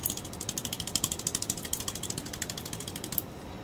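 A rapid, even run of small mechanical clicks, about ten a second, like a ratchet being turned; it stops a little over three seconds in.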